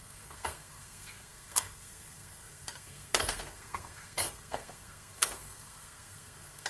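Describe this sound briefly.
A plastic spatula clicking and tapping against a non-stick frying pan as pancakes are slid under and flipped over.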